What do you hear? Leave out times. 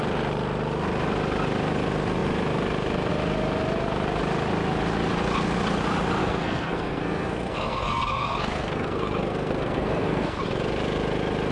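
Go-kart motor heard from onboard at racing speed, droning steadily over tyre and road noise.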